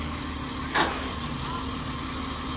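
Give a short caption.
A heavy engine running steadily, like construction machinery.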